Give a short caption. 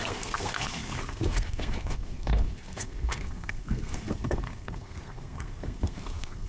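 Choppy water lapping and splashing against a bass boat's hull, with scattered short splashes and knocks.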